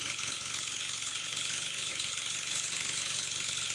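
Tecumseh HS40 single-cylinder mini bike engine running fast and steady just after its first start, with a rough, rattling exhaust note through a spark-arrestor muffler. The throttle hangs open and the engine runs away, which they put down to a missing throttle return spring.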